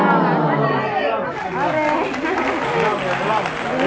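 Several people talking and exclaiming over one another, with one loud, drawn-out voice falling in pitch during the first second.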